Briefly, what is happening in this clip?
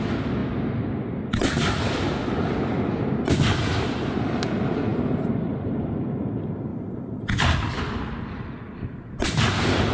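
Aerial fireworks shells bursting one after another: a string of sharp bangs at irregular spacing, sometimes two in quick succession, over a steady crackling hiss with each bang dying away.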